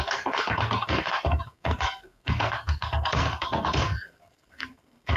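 Typing on a computer keyboard, entering a terminal command: three quick flurries of keystrokes with short pauses between them.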